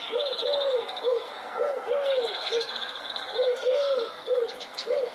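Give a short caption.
Mixed birdsong: many short high chirps and whistles.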